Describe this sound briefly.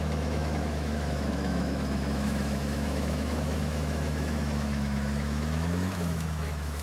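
A four-wheel-drive off-roader's engine running steadily under load in a mud bog.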